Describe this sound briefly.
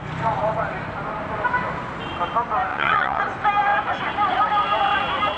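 City street traffic at a busy crossing: vehicles running and waiting, with people's voices in the background.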